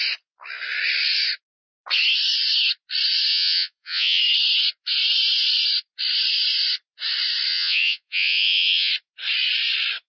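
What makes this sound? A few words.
mongoose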